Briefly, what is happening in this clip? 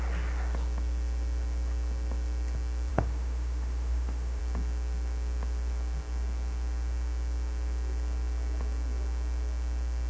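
Steady low electrical mains hum in the audio feed.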